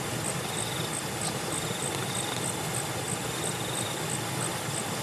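Insects chirping: a high chirp repeating about three times a second, with a lower trill that comes and goes every second or so.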